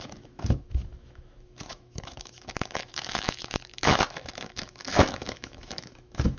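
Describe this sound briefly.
Plastic and foil baseball card pack wrappers crinkling and tearing as packs are ripped open by hand, in irregular bursts with short pauses between packs.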